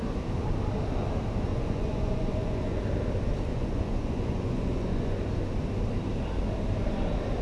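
Steady low rumble of the ambient noise in a large indoor ice rink, with no distinct events.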